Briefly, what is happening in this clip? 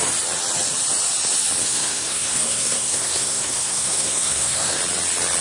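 Handheld 300 W pulsed laser cleaner ablating rust from metal: a steady, rapid crackling hiss.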